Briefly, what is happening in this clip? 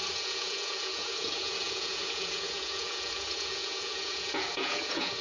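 Ginger-garlic-onion paste and onions sizzling steadily in hot oil in a pressure cooker as the masala is fried down.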